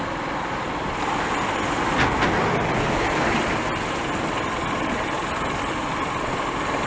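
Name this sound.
vehicle engine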